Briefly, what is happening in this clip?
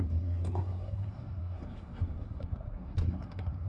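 Truck camper entry door being opened: scattered clicks and knocks of footsteps and handling.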